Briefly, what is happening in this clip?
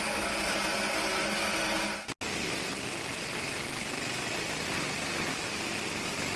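Fiber laser engraver running as it marks a metal Zippo lighter.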